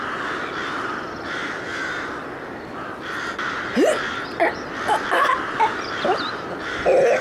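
Crows cawing: a run of short, loud, harsh caws from about three and a half seconds in, over steady background noise.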